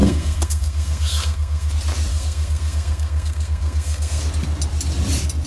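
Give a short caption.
A steady low rumble with a fast, regular throb, over which a few knocks sound as rope and a wet gill net are hauled hand over hand into an open boat.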